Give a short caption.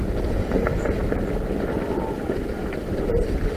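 Norco Fluid FS3 full-suspension mountain bike rolling along a dirt trail covered in fallen leaves: tyre noise over leaves and dirt with a steady low rumble and small rattles and ticks from the bike.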